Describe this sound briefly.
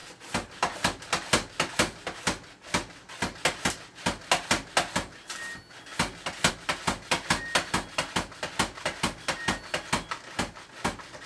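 An onion being sliced in a plastic upright push-down slicer.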